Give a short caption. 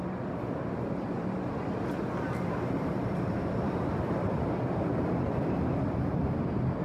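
MTR Island Line M-Train running through the tunnel.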